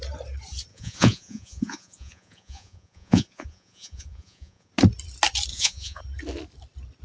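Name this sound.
hoe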